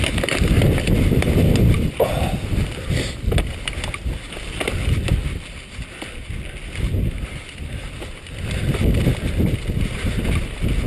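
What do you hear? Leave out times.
Mountain bike ridden fast over rough, tussocky grass: a steady low rumble of wind on the camera microphone, with clicks and rattles from the bike jolting over the bumpy ground.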